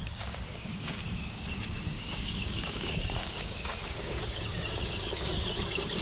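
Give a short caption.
Battery-electric RC truck motors and geared drivetrains on 2S LiPo packs whining as the trucks crawl and drive. The high whine rises and falls with the throttle, over a low rumble.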